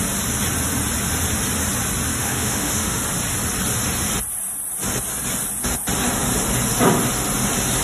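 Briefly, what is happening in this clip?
Water running steadily from a faucet into a stainless steel sink compartment, a continuous splashing hiss that drops out briefly a couple of times, with a few light knocks.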